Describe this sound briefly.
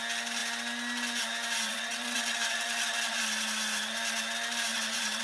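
Vintage Sunbeam Mixmaster stand mixer's electric motor running.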